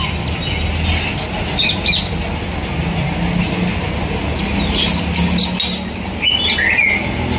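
Birds chirping in short scattered calls, with a quick run of sharp clicks about four and a half to five and a half seconds in.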